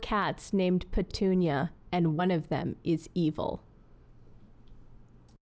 Speech > Solo speech
A female saying a phrase
female, speech, voice